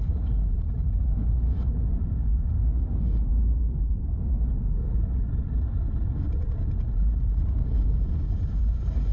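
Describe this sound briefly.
Steady low rumble of a car driving along a rough, narrow road, heard from inside the cabin.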